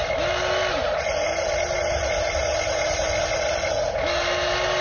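Electric motors of a Huina 1593 RC excavator whining as the arm and bucket dig, in three separate runs: a short one near the start, a long one of about three seconds, then another near the end. Each run rises to a steady pitch and drops away when the motor stops, over a constant hum.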